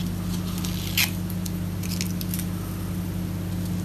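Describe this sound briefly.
Fingernails picking at and peeling the protective backing paper off an adhesive sand-painting sheet: scattered faint paper clicks and crackles, with a couple of sharper clicks, over a steady low hum.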